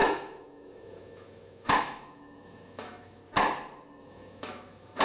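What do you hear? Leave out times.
Sonor Artist Earth 13x5 snare drum with a 28 mm beech shell played cross-stick.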